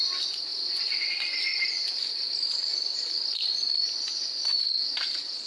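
Insects trilling steadily on one high, unbroken note, with a few faint clicks.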